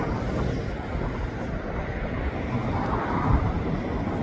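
Airbus A380-841's four Rolls-Royce Trent 970 turbofans, heard as a steady rushing jet noise over a deep, uneven rumble while the airliner rolls out on the runway just after landing.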